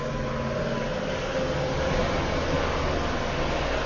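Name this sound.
vehicle engine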